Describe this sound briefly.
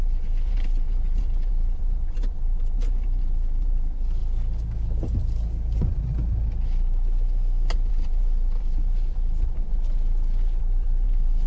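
Car driving slowly on a gravel road, heard from inside the cabin: a steady low engine and road rumble, with a few brief knocks.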